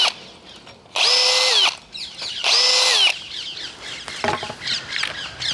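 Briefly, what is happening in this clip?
Cordless drill boring pilot holes into a glulam timber beam through the holes of a steel concealed beam hanger: about nine short runs, each spinning up, holding steady and winding down. Quieter handling noise fills the gaps between holes.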